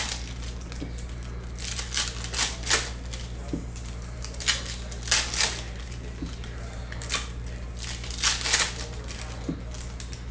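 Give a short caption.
Panini Donruss Optic basketball card packs and cards being handled.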